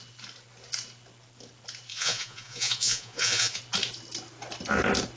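Origami paper rustling and crinkling as it is folded and creased by hand, in short scattered crackles, the loudest about three and four and a half seconds in. A faint steady low hum runs underneath.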